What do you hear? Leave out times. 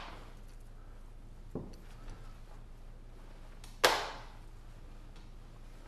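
Small parts and tools being handled on a workbench: a few sharp clicks and knocks.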